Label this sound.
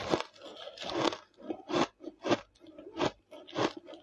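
ice chewing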